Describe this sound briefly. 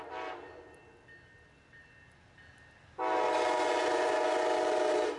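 Amtrak passenger train's Siemens Charger locomotive sounding its horn.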